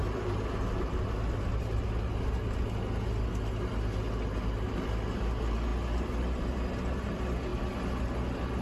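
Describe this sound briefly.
JCB Fastrac 3185 tractor's diesel engine running steadily under way, heard from inside the cab. Its low drone steps to a new pitch a few times.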